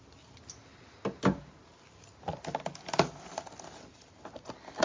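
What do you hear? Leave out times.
Gloved hands handling and tearing open a cardboard trading-card blaster box: a series of short rubbing and tearing scrapes of cardboard.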